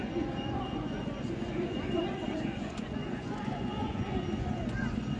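Busy city street ambience: passers-by talking over the steady noise of traffic, with a thin, steady high-pitched tone through most of it.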